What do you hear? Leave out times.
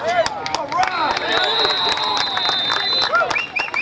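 Spectators and players shouting and calling out across a football field.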